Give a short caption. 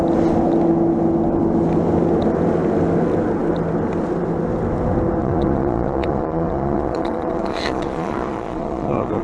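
Snowmaking cannon running close by: a loud, steady whirr with several constant hum tones under a hissing spray.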